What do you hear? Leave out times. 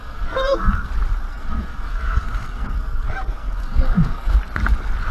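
Whitewater of a big rapid rushing and splashing close on a kayak-mounted camera.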